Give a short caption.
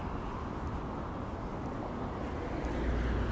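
Road traffic on a multi-lane city street: cars passing one after another, the noise swelling and fading as each goes by.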